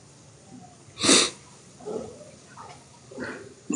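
A man's single short, sharp burst of breath noise about a second in, hissy and sudden, followed by a few faint short mouth sounds.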